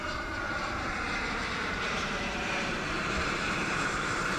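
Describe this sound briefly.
Jet airliner passing low overhead.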